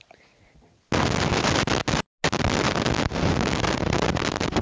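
Loud crackling static from a faulty pair of cheap wired headphones. It starts about a second in and cuts out for a moment around two seconds in.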